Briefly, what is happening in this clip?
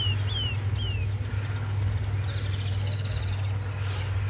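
A bird calling in runs of three or four short, high, falling notes, several times, over a steady low hum.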